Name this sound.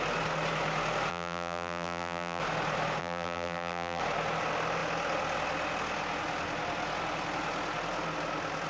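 tractor engine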